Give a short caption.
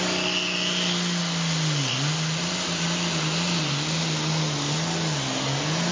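Turbocharged pulling tractor at full load, dragging a weight-transfer sled.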